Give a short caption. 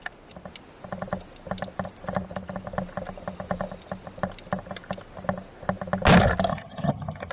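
Underwater noise picked up by a speargun-mounted camera as the diver swims: a steady crackle of small clicks with stretches of sloshing, rattling water movement.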